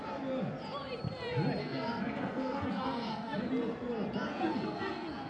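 Many overlapping voices of young footballers and people around the pitch, calling out and chattering while a free kick is set up.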